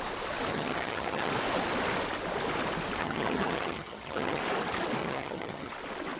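Rushing, splashing sea water stirred by a pod of dolphins swimming and breaking the surface. It comes in two swells with a short lull about three and a half seconds in.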